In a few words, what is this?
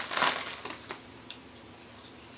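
plastic bag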